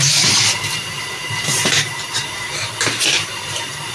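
Ground masala paste dropped into hot oil in a large metal cooking pot and sizzling, with a louder rush as it goes in near the start. A few sharp clicks sound over the sizzle.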